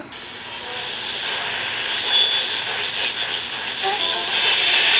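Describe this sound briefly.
Train approaching.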